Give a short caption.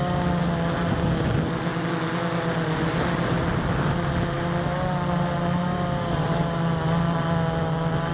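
Blade 350QX quadcopter's four brushless motors and propellers in flight, heard close up from a camera mounted on the drone: a loud, steady buzzing whine whose pitch wavers up and down as the motor speeds change.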